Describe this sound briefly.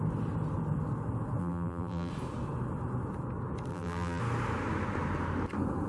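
Road traffic: a steady engine rumble from vehicles.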